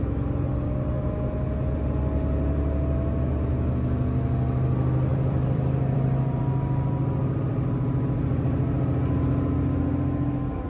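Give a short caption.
Solaris Urbino 18 IV CNG articulated bus heard from inside the cabin while driving, its Cummins ISLGE6 natural-gas engine and Voith four-speed automatic gearbox pulling with a slowly rising note.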